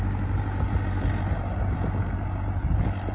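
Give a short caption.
Fortschritt ZT 323 tractor's diesel engine running steadily under load while pulling a plough through the soil.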